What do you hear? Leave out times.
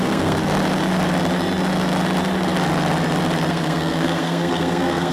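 Quadcopter's four Multistar 2212 920kv brushless motors spinning 10x4.5 propellers, a loud steady drone picked up right on the frame with a rush of air.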